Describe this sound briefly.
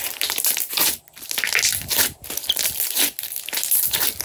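Glossy slime being squished, folded and stretched by hand: wet crackling and popping of trapped air pockets in irregular clusters.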